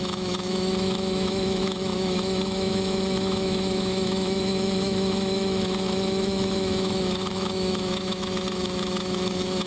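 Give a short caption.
Quadcopter's electric motors and propellers whirring steadily at close range, heard from the camera mounted on the craft.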